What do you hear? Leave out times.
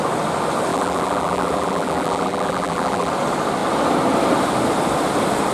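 Sea surf and wash with wind buffeting the microphone, and the low running of fishing boats' engines underneath.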